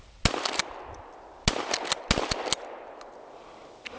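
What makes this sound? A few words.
shotgun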